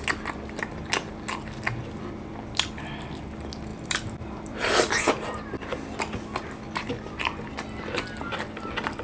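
Close-miked eating: wet chewing and lip smacks, many short sharp clicks, as a man eats chicken in thick tomato-chilli sauce with rice by hand. About four and a half seconds in there is a longer, louder wet bite into a piece of the chicken. A faint steady hum runs underneath.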